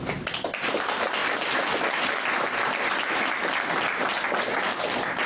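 Audience applauding: dense clapping from many hands that starts just after the speaker's thanks and dies away at the very end.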